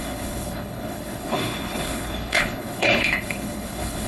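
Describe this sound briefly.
Wooden rolling pin rolling out biscuit dough on a floured pastry mat, mostly quiet.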